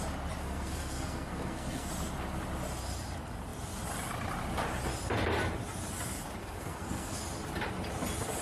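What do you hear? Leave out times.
Narrow-gauge train of a small steam locomotive and a yellow diesel locomotive moving slowly along the track: a steady low engine rumble.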